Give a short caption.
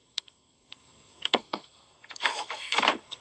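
Irregular clicks and short rustles of a phone being handled and moved close to its microphone.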